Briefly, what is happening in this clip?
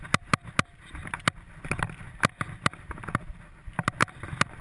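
Mountain bike ridden fast on a dirt forest trail: rapid, irregular rattling and knocking as the bike jolts over the rough ground, over a steady rush of tyre and wind noise.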